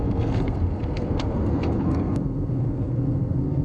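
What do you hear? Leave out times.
Steady rumble of a car driving along a road, heard from inside the cabin.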